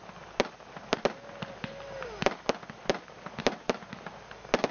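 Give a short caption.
Fireworks display.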